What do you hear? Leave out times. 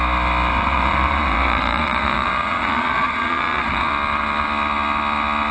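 Ducati Panigale V4's 1103 cc Desmosedici Stradale V4 engine at track pace, its pitch falling and climbing again several times as the bike slows for corners and accelerates out. A steady low rumble runs underneath.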